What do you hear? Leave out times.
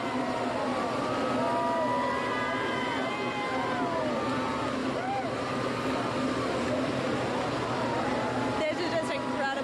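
Parade crowd cheering and shouting, many voices overlapping.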